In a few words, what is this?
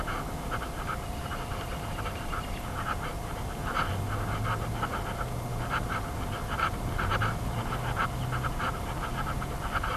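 dog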